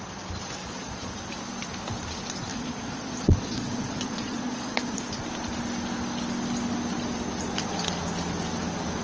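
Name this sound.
insects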